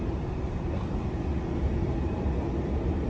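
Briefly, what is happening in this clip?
A parked Boeing 747 jet airliner running on the apron: a steady, loud rumble with a constant hum and a faint high whine that comes and goes.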